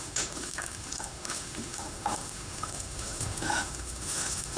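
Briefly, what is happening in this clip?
Cashews and raisins frying in hot ghee in a nonstick pan: a steady sizzle with scattered small crackles, while a wooden spatula stirs and scrapes them around the pan.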